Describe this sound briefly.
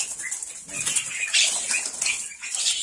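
White mynas in a wire-mesh aviary flapping and fluttering their wings in short, irregular flurries.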